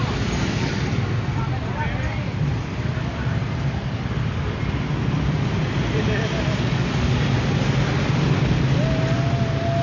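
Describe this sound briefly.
Steady roadside traffic: car and motorcycle engines running and passing close by, with indistinct voices of people in the background.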